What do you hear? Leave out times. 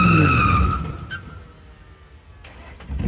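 Car engine revving up and falling away.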